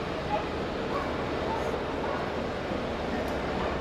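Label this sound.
siren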